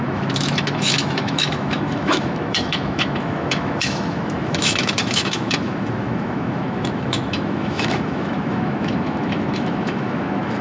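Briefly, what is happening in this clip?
Hand tools working on a metal seat bracket and rails.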